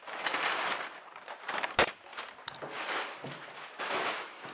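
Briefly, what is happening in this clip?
Cardboard shipping box being handled and opened: irregular bursts of scraping and rustling from the flaps and packing.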